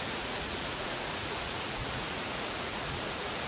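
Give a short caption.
Steady rush of water pouring over a wide dam spillway, an even, unbroken hiss.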